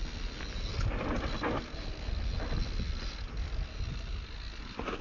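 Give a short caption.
Mountain bike riding down rough singletrack: a low rumble of tyres on the trail, with the bike creaking and rattling and scattered sharp knocks over bumps.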